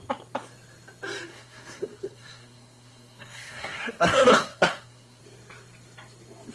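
A man coughing hard into his hand: a rising breathy rush a little past halfway, then a loud harsh cough and a shorter second one. Quiet breaths and small clicks around it, over a steady low hum.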